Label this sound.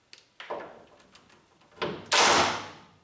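impact driver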